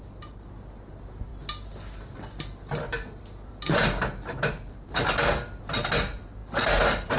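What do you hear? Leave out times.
Knobby motorcycle tyre being worked onto its rim by hand on a tyre-mounting stand: a few scattered clicks.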